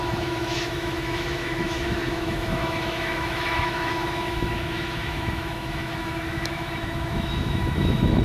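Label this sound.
diesel locomotive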